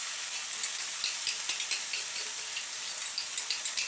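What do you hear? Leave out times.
Stir fry of beef, chicken, bacon, onion and peppers sizzling in a hot pan.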